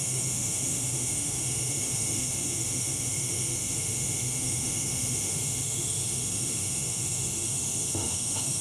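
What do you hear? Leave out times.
Small electric circulation pump motor running with a steady buzz and a high hiss.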